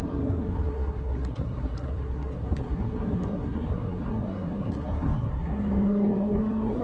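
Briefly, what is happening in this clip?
Audi B8 S4's tuned supercharged 3.0-litre V6 with a Milltek non-resonated exhaust, heard from inside the cabin under full throttle on track.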